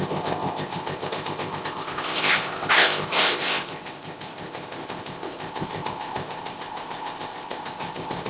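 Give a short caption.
CNY E900 portable embroidery machine stitching a test design, running again after a dead machine was repaired with replaced parts: a fast, even rhythm of needle strokes over a steady motor whine that shifts up and down in pitch a few times.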